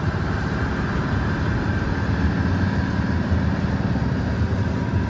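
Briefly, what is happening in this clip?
Eicher tractor's diesel engine running hard and steady under load as it drags a tractor-pulling sled.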